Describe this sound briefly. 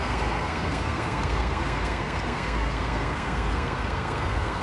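Steady outdoor street ambience: a continuous low rumble with hiss above it and no clear single event.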